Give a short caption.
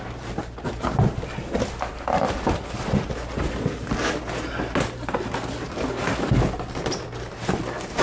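Large cardboard monitor box being handled and wrestled open by hand: irregular rustling, scraping and knocks of cardboard, with some crinkling and tearing.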